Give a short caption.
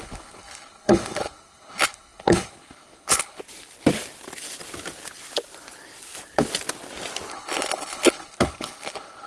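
Hard, sharp knocks of a hand tool striking a large log, about ten of them at uneven intervals, with footsteps and rustling in dry forest litter between them.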